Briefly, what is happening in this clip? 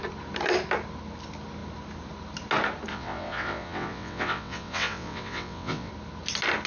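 Clear hard-plastic display case and tray being handled: scattered light clicks and taps of plastic, in short irregular clusters.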